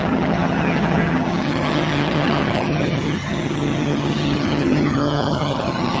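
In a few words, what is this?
engine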